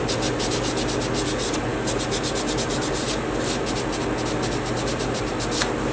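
Sandpaper rubbed in quick, short strokes against the edge of a resin faux-ivory revolver grip panel to shape it: a dry scratching that comes in runs with brief pauses.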